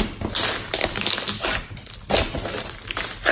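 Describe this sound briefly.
Hands kneading, squeezing and stretching a large clear slime packed with floam foam beads: crackling, crunching squishes in irregular bursts, with a few short pauses.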